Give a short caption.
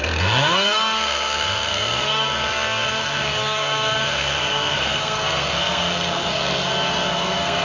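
Several two-stroke chainsaws, Stihls among them, running together at high revs.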